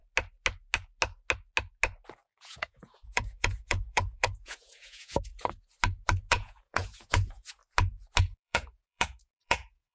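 Axe chopping into a peeled wooden log to cut a notch: a long run of quick, sharp strikes, about three to four a second, with brief pauses between bursts.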